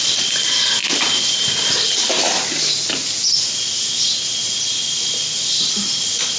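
Background ambience: a steady high-pitched tone with a few short bird chirps. Light clicks and rustles of plumbing parts being handled come between about a half and three seconds in.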